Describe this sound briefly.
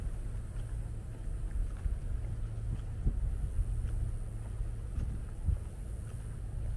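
Wind buffeting the microphone.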